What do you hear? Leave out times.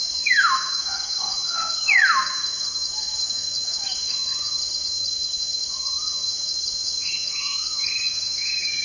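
Tropical forest ambience.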